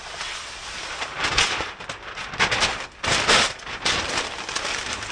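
Brown kraft packing paper being pulled and crumpled by hand, rustling throughout with several louder bursts.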